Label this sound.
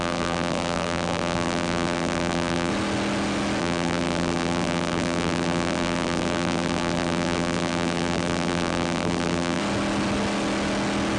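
boat engine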